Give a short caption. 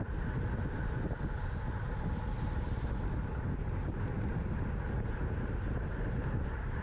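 Steady wind rumble on a bike-mounted camera's microphone while riding in a racing pack at close to 30 mph, with a continuous road-speed hiss over it.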